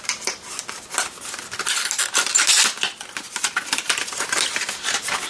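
Hands handling an opened cardboard product box, its flaps and the plastic packing tray inside scraping and crinkling: a run of sharp clicks and rustles, thickest around the middle.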